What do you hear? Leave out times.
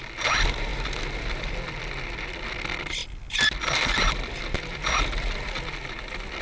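An HPI E-Firestorm Flux electric RC monster truck driving hard over rough ground, heard from its onboard camera.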